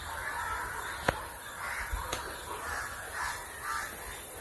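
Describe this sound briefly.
Crows cawing repeatedly, faint, with a few sharp clicks.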